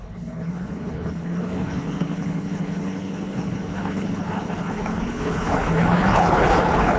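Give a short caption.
Ford F250's 6.7 L Power Stroke V8 turbo-diesel, heard inside the cab, pulling away hard under heavy throttle.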